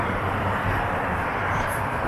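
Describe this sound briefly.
Distant engine noise outdoors.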